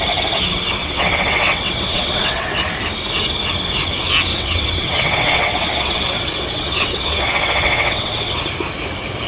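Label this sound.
frogs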